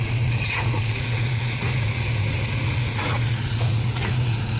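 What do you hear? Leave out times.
Zirvak, the lamb and vegetable broth of plov, boiling in a kazan over a wood fire, stirred with a long-handled skimmer that scrapes against the pot a few times. This is the salted broth stage, just before the rice goes in.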